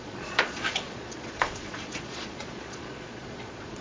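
A few faint, light ticks and clicks at irregular intervals over low room hiss.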